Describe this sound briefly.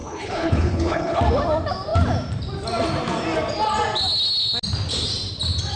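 Basketball being dribbled and bounced on a gym floor during play, with voices around it, echoing in a large gymnasium.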